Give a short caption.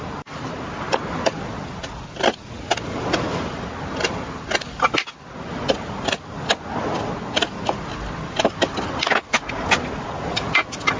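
Iroko boards being handled and set down on a wooden workbench.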